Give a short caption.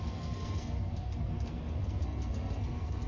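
Steady low rumble of a moving motor vehicle, road and engine noise, with a faint steady hum above it.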